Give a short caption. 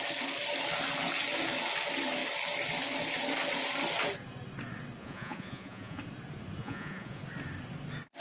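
Chopped onions and curry leaves frying in hot oil in a steel kadai: a steady sizzle.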